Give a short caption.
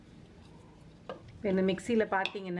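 A woman talking, with a knock and light clinks from a stainless-steel mixer-grinder jar and utensils being handled on a counter.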